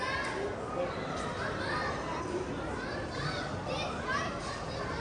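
Children's voices calling out and chattering at play, high-pitched and frequent, over a steady background of crowd chatter.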